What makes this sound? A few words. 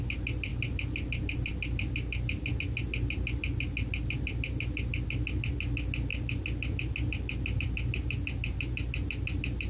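watch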